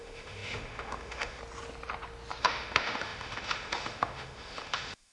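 Paper rustling and tapping as a manila folder is opened and a sheet is pulled out, over a faint steady hum. The sound cuts off abruptly to silence about five seconds in.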